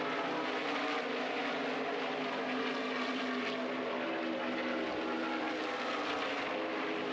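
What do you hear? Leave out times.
NASCAR stock cars' V8 engines running at speed around the speedway, a loud steady drone whose pitch wavers slightly.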